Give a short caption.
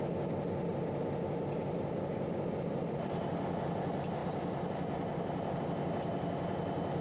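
EMD SW1500 switcher locomotive's diesel engine idling steadily, with an even, rapid pulse.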